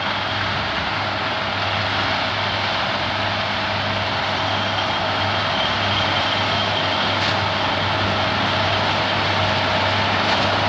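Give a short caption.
Massey Ferguson 6180 tractor running steadily under load while pulling a trailed Kverneland disc mower through a standing oat crop, with steady whining tones over the engine. It grows gradually louder as it approaches.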